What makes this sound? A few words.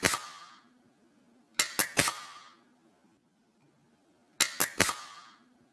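airsoft HPA engine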